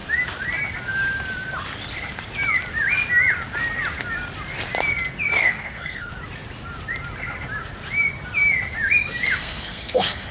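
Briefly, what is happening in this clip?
Forest birds calling with many short, repeated chirps, opening with a loud rising call.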